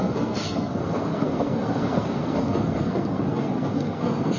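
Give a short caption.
Convoy of Colas Rail Freight Class 70 diesel-electric locomotives passing slowly at close range.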